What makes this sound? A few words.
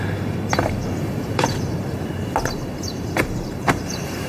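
knocks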